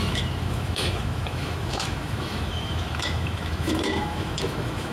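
Spoke torque wrench clicking on the spoke nipples of a chrome wire-spoke motorcycle wheel: short, sharp metallic clicks about once a second, the loudest about four seconds in.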